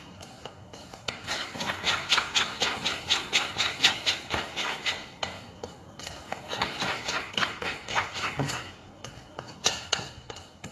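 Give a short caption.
Wire whisk beating a thick cake batter of butter, sugar, eggs and flour in a mixing bowl by hand.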